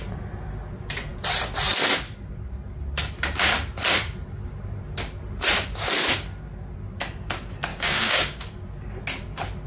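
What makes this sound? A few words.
impact driver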